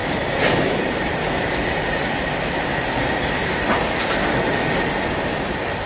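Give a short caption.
Covered freight wagons of a goods train rolling past close by: a steady rumble of wheels on rail.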